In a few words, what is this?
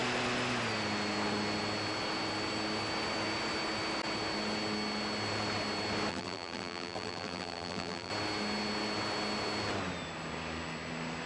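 RC plane motor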